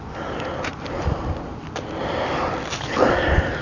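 Gloved fingers scraping and crumbling soil off a clod of earth to free a buried coin: faint rustling and crumbling with a few small ticks, a little louder near the end.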